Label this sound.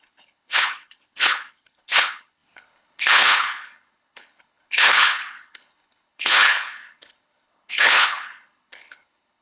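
air stapler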